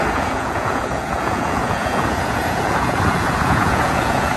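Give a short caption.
Heavy diesel machinery working: a crawler bulldozer's engine running steadily under load, with the clatter of its steel tracks.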